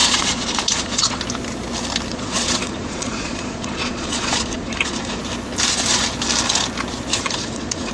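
Paper wrapper crinkling around a crispy fried chicken sandwich, with the crunch of biting into its breading and chewing, in a few short bursts.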